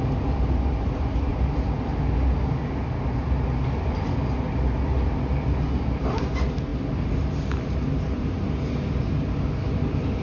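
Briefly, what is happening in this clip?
Steady low rumble of a passenger train running along the line, heard from inside the carriage.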